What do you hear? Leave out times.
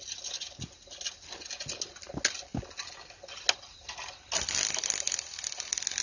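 Scattered light clicks and rustling.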